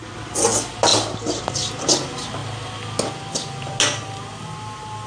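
Steel spoon stirring browned grated coconut in an aluminium kadai, with a string of short clinks and scrapes of the spoon against the pan; the sharpest clink comes about four seconds in.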